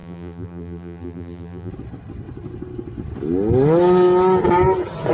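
Snowmobile engine running low, then about three and a half seconds in revving up in one rising sweep and holding high before it drops back.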